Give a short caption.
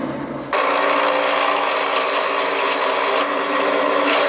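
A power tool's thin vertical saw bit cutting through a plywood disc: the motor runs steadily under a rasping, grinding cut through the wood.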